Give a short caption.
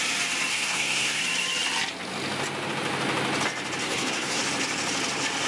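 Sawmill running.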